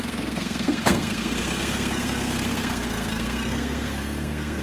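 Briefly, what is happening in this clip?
Military SUV engine idling steadily.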